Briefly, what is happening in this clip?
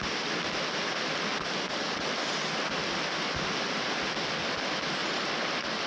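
Rain falling on a shallow, rocky creek, blended with the steady rush of water over the riffles, with scattered light ticks of drops landing close by.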